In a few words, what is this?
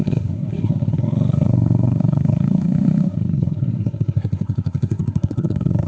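motorcycle engine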